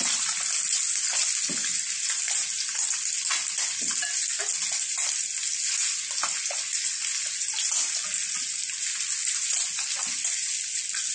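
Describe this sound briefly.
Egg and bacon frying in a nonstick pan.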